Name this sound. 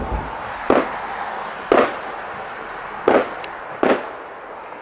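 fireworks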